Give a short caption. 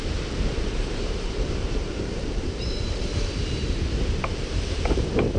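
Steady wind buffeting the microphone over the wash of small waves running up the sand, most of the noise a low rumble.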